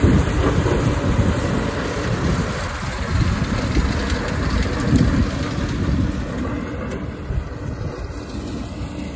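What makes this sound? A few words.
round baler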